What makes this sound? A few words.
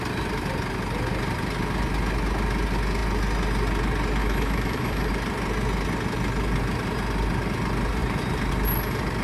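vehicle engine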